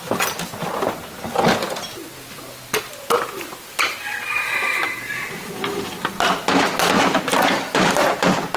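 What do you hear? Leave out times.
Many sharp wooden knocks and chops as bamboo is struck with a wooden piece and cut with a machete. A rooster crows a few times among them.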